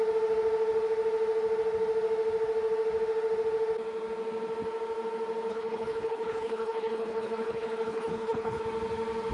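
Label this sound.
cooling fan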